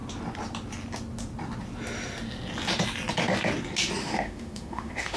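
Small clicks and scratchy scraping from a knife and fingers working behind an opened iMac's display panel, against its aluminium housing and cable connectors. The scraping is densest from about two and a half to four seconds in.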